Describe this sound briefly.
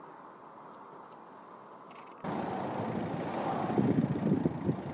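Outdoor background noise.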